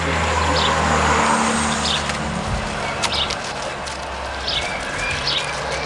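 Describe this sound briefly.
Motor vehicles passing nearby.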